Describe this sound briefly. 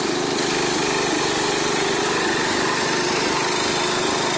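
Massey Ferguson 7 lawn tractor's small engine running loud and steady under load as the mudding mower is driven through mud and leaf litter in the woods.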